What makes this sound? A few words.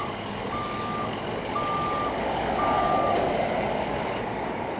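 reversing alarm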